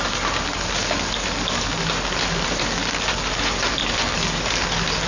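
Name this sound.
geiger counter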